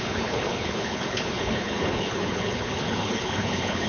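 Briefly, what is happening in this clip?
Izukyu 8000 series electric train rolling slowly alongside the platform as it pulls in and brakes, a steady rumble of wheels and running gear.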